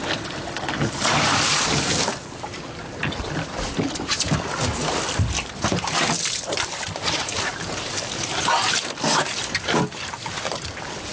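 Water splashing and sloshing with scattered knocks against a small fishing boat as a large Humboldt squid is hauled over the side and dropped into the hull. A short falling cry is heard near the end.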